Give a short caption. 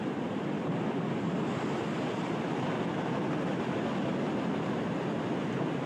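Atlantic surf breaking and washing over low granite rocks.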